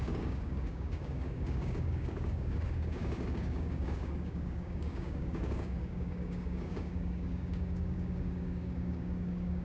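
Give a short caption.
Scania N270UD OmniCity double-decker bus heard from its upper deck on the move: a steady diesel engine and road rumble, with scattered knocks and rattles from the body and fittings.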